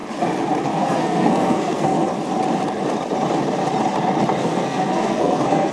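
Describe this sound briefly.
Dog sled running over packed snow.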